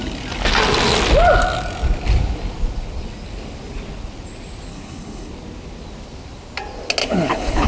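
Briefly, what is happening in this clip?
Mountain bikes passing over a dirt jump: two quick rushes of knobbly tyres on dirt, each with clicks and rattles.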